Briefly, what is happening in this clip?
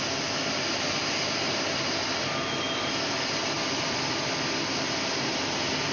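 CNC lathes turning camshafts run with a steady mechanical hum and hiss.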